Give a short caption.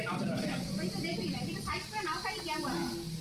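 People's voices talking and exclaiming, over a steady hiss.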